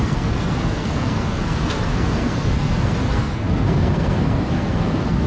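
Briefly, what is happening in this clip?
Ocean surf breaking on the beach, a steady wash with wind buffeting the microphone.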